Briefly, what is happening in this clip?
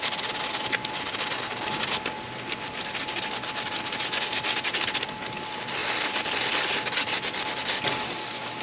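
A wet swab electrode rubbed and dabbed over a steel axe head during electrochemical etching makes a soft, scratchy hiss.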